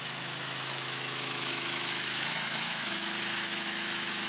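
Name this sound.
backhoe engine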